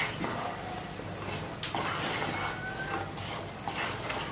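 Thick sugar syrup bubbling and sizzling in a nonstick kadhai as fried maida petha sticks are turned through it with a wooden spatula, with light scrapes and knocks of the spatula on the pan. The syrup is being cooked onto the sticks to set as a sugar coating.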